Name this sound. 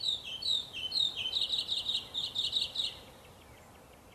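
songbird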